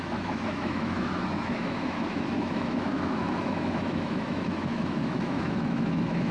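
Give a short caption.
Passenger train cars rolling past at speed: the steel wheels run on the rails with a steady rumble and a dense rattle of clicks, swelling and easing as the cars go by.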